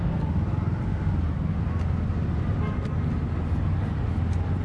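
Steady rumble of city street traffic, with a few faint light clicks.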